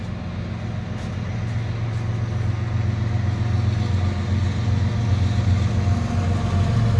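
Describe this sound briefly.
A Canadian Pacific freight train led by two GE diesel locomotives, an ES44AC and an AC4400CW, approaching and passing.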